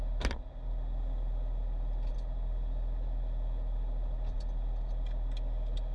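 A 2002 Porsche 911's flat-six engine running steadily, a loud, even low rumble. Two sharp knocks sound right at the start.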